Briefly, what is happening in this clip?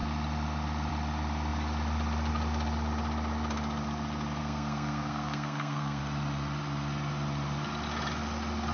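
Engine of a stand-on mini track loader with a grapple running steadily under light load.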